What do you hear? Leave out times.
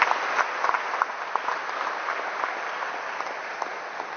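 A congregation applauding.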